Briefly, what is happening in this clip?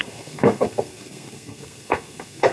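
Scattered light clicks and taps as multimeter test probes are handled and touched to an LED TV backlight strip.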